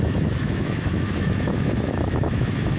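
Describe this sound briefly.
Small motorcycle engine running while the bike rides along, with wind rumbling on the microphone throughout.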